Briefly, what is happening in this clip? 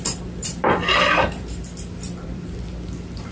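Metal spoon clinking against a plate as it scoops fried rice: a few light clicks.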